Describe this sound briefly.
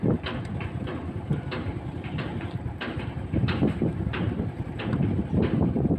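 Wind buffeting a phone's microphone in an uneven low rumble, with irregular soft knocks and rustles from the phone being handled.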